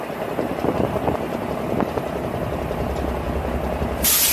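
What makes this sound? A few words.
backup alarm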